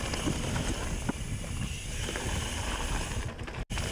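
Wind buffeting the microphone over the rumble and rattle of a mountain bike's tyres on a rough gravel trail at speed, with scattered small knocks. The sound cuts out for an instant near the end.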